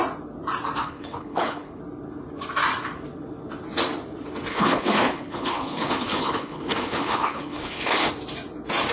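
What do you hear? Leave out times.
Kitchen drawers and cupboards being opened and shut and cutlery rattling while someone rummages for a tablespoon.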